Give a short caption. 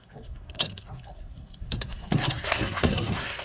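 Water splashing and knocking against the side of a small boat while a large pike is unhooked in the landing net.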